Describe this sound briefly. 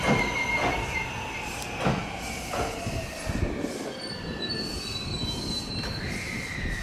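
JR West 521 series electric train's Mitsubishi IGBT-VVVF inverter whining, several tones sliding slowly down in pitch as the train slows into the station, with wheels clacking over rail joints.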